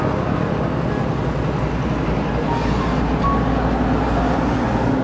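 Steady rumble of a running vehicle engine nearby, even in level throughout, with a few brief faint whistle-like tones over it.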